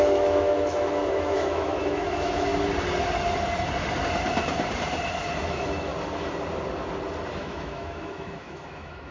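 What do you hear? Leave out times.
Passenger train passing close by at speed, sounding its horn.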